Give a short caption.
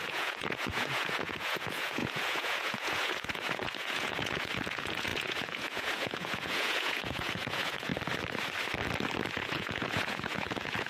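Typhoon rain and wind.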